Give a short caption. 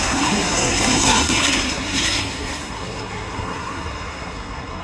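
Steady outdoor traffic noise with a low rumble.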